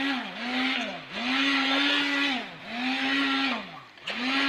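Hand-held immersion (stick) blender motor running in pulses, its whine dropping in pitch and swelling back about every second as it purees set chocolate flan pudding in a glass bowl.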